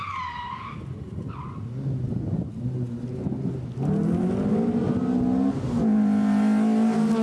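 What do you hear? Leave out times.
Peugeot 306 rally car slowing for a chicane, its engine note falling as it brakes.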